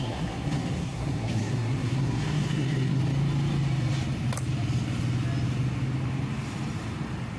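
A motor vehicle's engine running, a low steady hum that grows louder about two seconds in and eases off after about six seconds. A single sharp tap sounds about four and a half seconds in.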